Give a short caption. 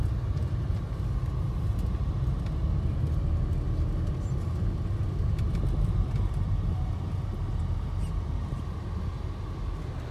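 Steady low rumble of a moving car's road and engine noise, heard from inside the cabin, with a faint steady high hum over it.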